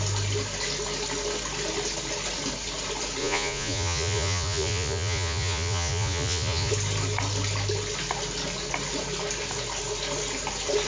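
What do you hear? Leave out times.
A kitchen knife cutting through tempe and tapping the wooden cutting board in sharp, irregular taps, over a steady rushing hiss in the background.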